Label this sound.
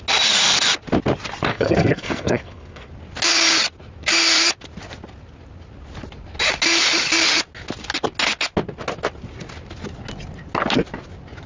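cordless drill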